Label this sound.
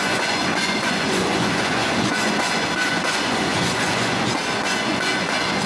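freight train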